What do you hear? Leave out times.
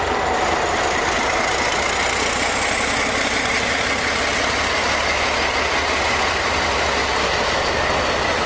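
Several diesel-electric locomotives rolling slowly past at close range: a steady, loud diesel engine rumble with a thin high whine running through it.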